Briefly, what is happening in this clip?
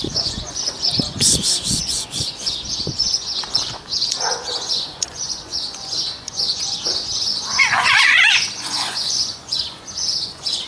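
Small birds chirping rapidly and without a break.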